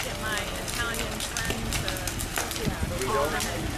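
A burning wood-sided house: crackling and popping over a steady rush of flame, with one sharper pop about two and a half seconds in.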